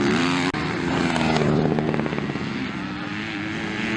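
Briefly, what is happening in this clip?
Several motocross bike engines racing, their pitch repeatedly climbing and dropping as the riders accelerate and shift.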